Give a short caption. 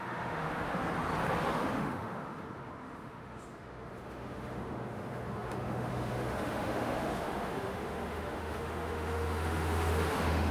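Cars passing close by on the road one after another, each swelling up and fading away. About five go by.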